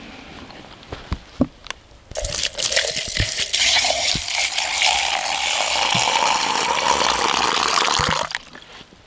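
Water poured in a thin stream into a cup. The pour starts about two seconds in and runs steadily for about six seconds, rising a little in pitch as the cup fills, then stops near the end. A few light knocks come before it.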